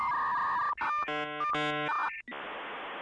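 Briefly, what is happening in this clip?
Dial-up modem connection sound: a steady tone over hiss.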